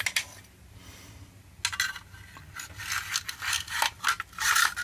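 Kel-Tec RFB's polymer stock being fitted back over the steel barreled action: hard plastic and metal scraping and rubbing together, with a couple of sharp clicks at the start and a few more about four seconds in.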